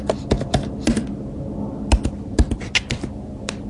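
Typing on a computer keyboard: about a dozen irregular keystrokes as a search is entered, one key struck much harder than the rest about a second in.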